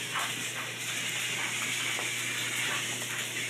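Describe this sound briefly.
Plastic toy trains being handled and pushed along plastic track.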